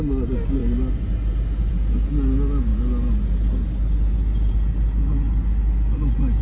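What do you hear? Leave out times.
Steady low engine and road rumble inside the cab of an old vehicle on the move.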